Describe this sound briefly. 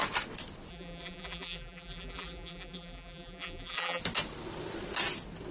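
Handling a strip of kraft paper on a cutting mat: light paper rustles and scattered small clicks and taps.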